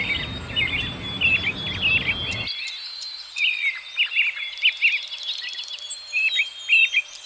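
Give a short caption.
A busy chorus of small songbirds chirping and trilling over a steady high-pitched insect buzz.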